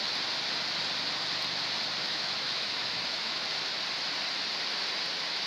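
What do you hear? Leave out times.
Heavy tropical downpour: a loud, steady hiss of rain pouring onto a wet road and puddles.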